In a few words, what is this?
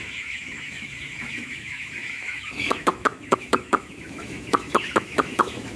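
chicken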